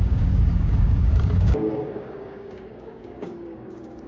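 Loud low rumble of a road vehicle driving, heard from inside the cab. It cuts off abruptly a little under two seconds in, leaving a much quieter steady hum.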